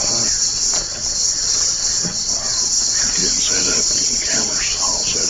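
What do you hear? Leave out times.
Steady high-pitched chorus of crickets and other insects in summer woods.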